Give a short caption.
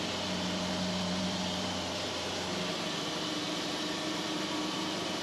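Cook's bandsaw sawmill running and cutting a slab off a red oak log: a steady, loud machine noise with sawing through the wood.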